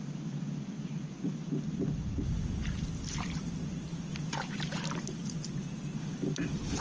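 Water sloshing and small splashes around a plastic fishing kayak, with a handful of sharp knocks and clicks in the second half over a steady low rumble.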